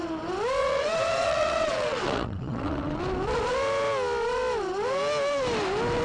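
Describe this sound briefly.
FPV racing quadcopter's four brushless motors (1806 size, 2300 kV, on 5045 bullnose props) whining, heard from the onboard camera, the pitch rising and falling constantly with throttle.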